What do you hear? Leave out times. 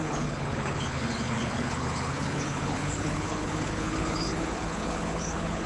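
Caterpillar D7G bulldozer's diesel engine running under load, its pitch sagging and recovering as the load comes and goes.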